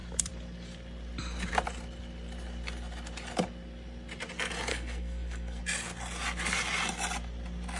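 Fingernails scraping and breaking soft frost off the plastic tank of a frosted humidifier, in several scratchy bursts with a few light clicks, over a steady low hum.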